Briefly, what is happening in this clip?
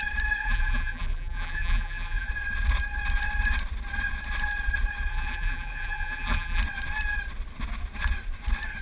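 Riding over a loose gravel mountain track: steady low rumble and wind buffeting on the microphone.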